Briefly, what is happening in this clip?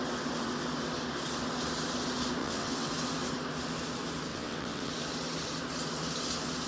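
Steady hiss with a low, even hum underneath.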